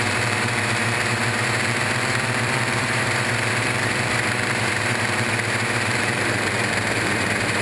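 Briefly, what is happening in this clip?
Y6 multirotor drone's six electric motors and propellers buzzing steadily, with small shifts in pitch as the motor speeds change. It is heard close up through a camera hard-mounted on the frame's landing gear.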